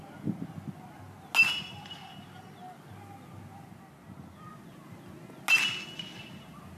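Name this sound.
baseball bat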